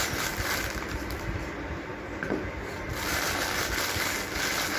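Thin clear plastic bag crinkling and rustling as it is pulled and worked off the bottles inside it, in irregular crackles.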